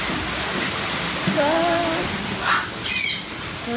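A parrot gives a short, high squawk about three seconds in, over a steady background hiss.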